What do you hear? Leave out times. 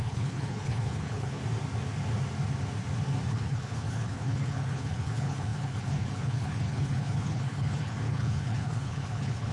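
Steady low hum of a kitchen fan.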